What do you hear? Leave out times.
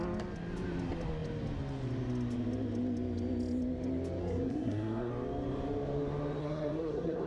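Sport motorcycle engines revving hard in a road underpass, climbing and falling in pitch as the throttle is worked.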